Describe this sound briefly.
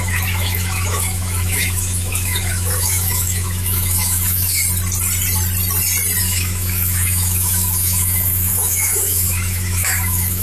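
Steel spoon stirring diced potatoes in a metal kadhai, scraping and clinking against the pan, with a few sharper knocks. A steady low hum runs underneath.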